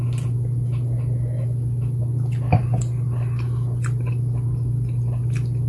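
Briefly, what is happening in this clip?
Soft chewing and a few faint mouth clicks from a mouthful of coconut cupcake.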